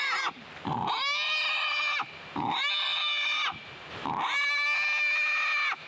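A young wild boar caught in a snare squeals in distress as it is held and tied. The squeals are long, loud and high, coming one after another with short breaks, about one every second and a half.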